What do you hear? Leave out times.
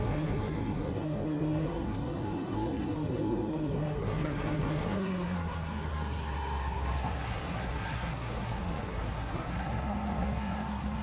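A motor engine running at a steady speed.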